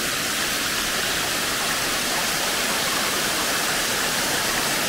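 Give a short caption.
Steady, even rushing noise with no pitch.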